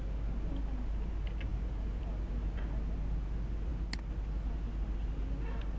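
Two sharp computer mouse clicks about two seconds apart, with a few fainter ticks between them, over a steady low hum.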